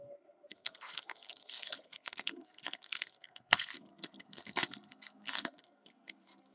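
Foil wrapper of an Upper Deck Ice hockey card pack crinkling and tearing as it is ripped open and the cards are pulled out: a quick run of sharp crackles from about half a second in, dying away near the end.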